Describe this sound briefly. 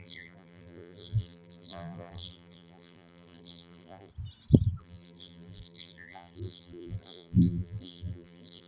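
Birds chirping: many short, high chirps keep repeating. A few low thumps come in between.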